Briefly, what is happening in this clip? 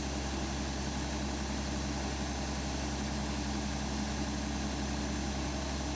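Crawler-mounted rock drill rig running, a loud steady mechanical din.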